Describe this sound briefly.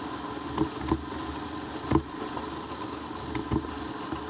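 Royal Enfield Himalayan's single-cylinder engine running steadily while riding a rough dirt road, with frequent knocks and rattles as the bike jolts over the stony surface.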